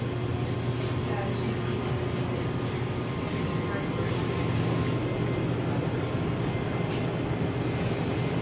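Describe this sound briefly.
A steady low mechanical hum with a faint high whine, under indistinct background voices.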